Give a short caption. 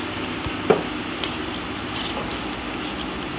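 A toddler eating noodles: soft wet slurping and chewing, with a few light clicks of a metal fork against the bowl.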